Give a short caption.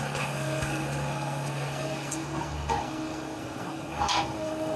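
SDLG mini excavator's diesel engine running steadily while it digs.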